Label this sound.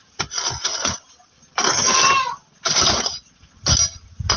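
hoe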